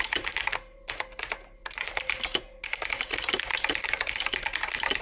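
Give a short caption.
Typing on a cheap full-size mechanical keyboard with unbranded clicky blue switches in a thin, hollow all-plastic case: fast, continuous clicking broken by a few short pauses. It is very loud, with a hollow, pingy ring from the case and springs.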